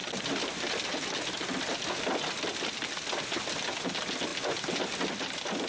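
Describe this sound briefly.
Heavy hail, stones about an inch across, pelting down in a dense, steady clatter of countless small impacts.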